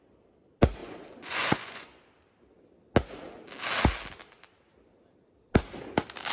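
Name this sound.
fireworks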